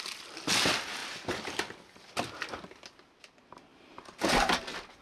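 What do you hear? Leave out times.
Footsteps crunching over debris and scattered wood scraps, in irregular crunches.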